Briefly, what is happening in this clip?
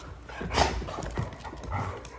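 A chocolate Labrador and a pug play-fighting over a toy: dog noises and scuffling.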